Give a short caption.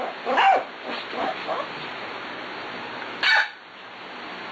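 Pembroke Welsh Corgi play-barking.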